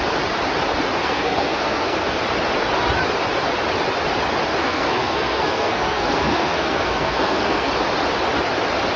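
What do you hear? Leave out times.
Fast mountain river rushing over rocks in white-water rapids: a steady, unbroken rush of water.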